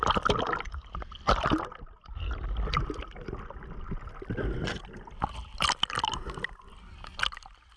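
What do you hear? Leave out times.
Seawater splashing, sloshing and gurgling around a camera bobbing at the surface in small waves, in many short irregular splashes over a constant low rumble of water buffeting the microphone.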